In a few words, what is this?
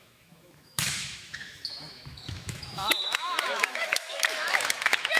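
volleyball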